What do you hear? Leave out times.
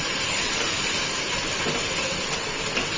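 Onions, tomatoes and green chillies sizzling steadily in oil in a nonstick kadhai, the tomatoes already cooked soft, while a silicone spatula stirs them.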